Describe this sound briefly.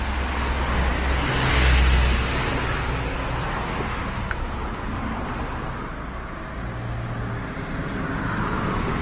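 Road traffic: cars passing one after another on a nearby road, each swelling and fading.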